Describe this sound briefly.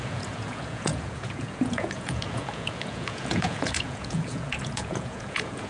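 Harbour ambience: water lapping and dripping over a steady low rumble, with scattered irregular clicks and knocks.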